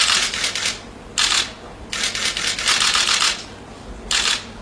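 Camera shutters firing in rapid bursts, several cameras at once, in four runs of clicking: two long and two short.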